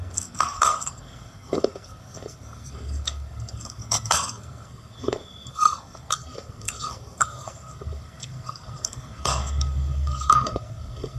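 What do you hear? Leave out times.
Fired terracotta clay pot being bitten and chewed.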